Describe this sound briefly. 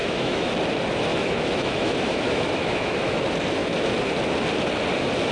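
Steady rush of wind over the microphone during a fast downhill run on a paved road, with rolling noise on the rough asphalt, growing louder as the speed builds.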